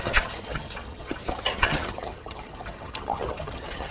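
A herd of Jersey cows milling in a yard: scattered irregular clicks and knocks of hooves and bodies shuffling.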